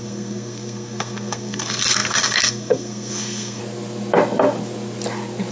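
A strike-on-the-box safety match scraped along the side of its matchbox: a quick run of scratchy rasps about two seconds in, then a short soft hiss as the head flares. Two sharp knocks follow a second or so later.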